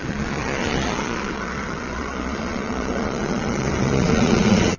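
Articulated city bus approaching and passing close by, its engine and tyre noise growing steadily louder, with wind buffeting the microphone. The sound cuts off suddenly near the end.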